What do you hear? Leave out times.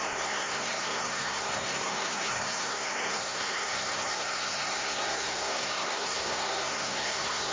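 Husqvarna Power Axe 350i battery chainsaw in its turbo (super) mode, its electric motor and chain running steadily as it cuts down through an old pine log.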